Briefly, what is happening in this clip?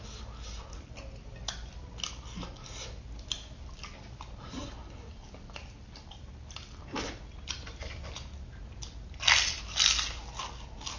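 A person chewing and biting food, spicy prawns masala.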